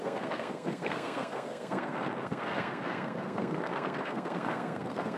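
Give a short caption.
Helicopter flying in low and setting down close by, its rotor and engine noise loud and steady.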